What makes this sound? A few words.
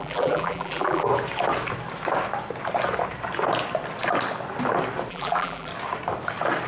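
stirring liquid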